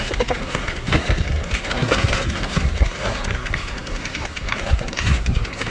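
Mountain bike rattling and crunching over a gravelly, muddy track, its mud-clogged tyres and frame giving irregular clicks and knocks.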